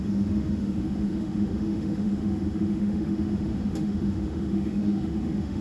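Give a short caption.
The Boeing 777-300ER's GE90-115B turbofan engines running at idle, heard from inside the cabin: a steady rumble with a constant low hum.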